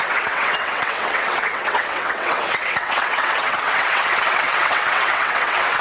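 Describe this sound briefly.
A large audience applauding steadily, a long unbroken round of hand-clapping at an even level.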